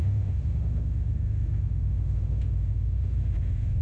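Jeep's engine running under load as it crawls up a granite rock slab: a loud, steady low rumble.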